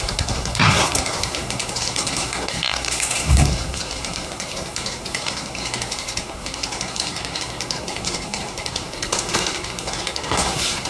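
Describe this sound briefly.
NuTone Verandah II spinner-motor ceiling fan running on high, heard only as a faint steady whoosh, with a few scattered light clicks and soft knocks.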